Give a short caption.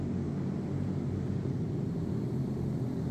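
A pack of quarter midget race cars with single-cylinder Briggs & Stratton Animal engines running laps on an indoor dirt oval. Several small engines blend into one steady, loud buzzing drone inside a large arena hall.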